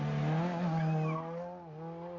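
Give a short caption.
Suzuki Swift GTI race car's twin-cam four-cylinder engine working hard through an autoslalom, its revs rising and falling as it weaves between the cones.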